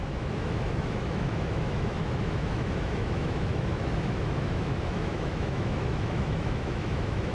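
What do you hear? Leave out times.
Horseshoe Falls at Niagara: a huge volume of water pouring over the brink and crashing into the gorge, heard as a loud, steady, unbroken rushing.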